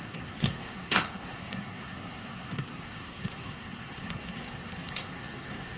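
Small plastic clicks and scrapes as a smartphone's display module, its adhesive softened by heating, is pried off the frame with a plastic pick and handled, with three sharper clicks, about half a second in, a second in, and near the end. A steady low hum runs underneath.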